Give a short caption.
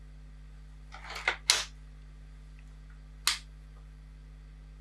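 Weihrauch HW99 spring-piston air rifle in .20 calibre being fired several times.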